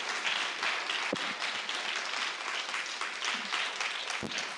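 Audience applauding, with many hands clapping at once. Two sharp thumps cut through, about a second in and again near the end.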